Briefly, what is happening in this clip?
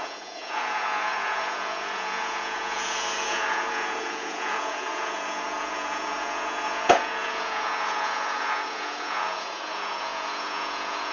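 Hoover Dynamic front-loading washing machine on its 1400 rpm final spin with a very unbalanced load: a steady motor whine and the rush of the spinning drum.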